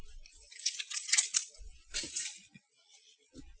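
A person chewing a small chocolate-filled marshmallow close to the microphone: a few short, crinkly mouth-noise bursts.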